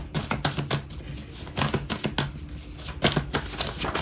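A deck of cards being shuffled and handled, a run of quick irregular clicks and snaps of card against card.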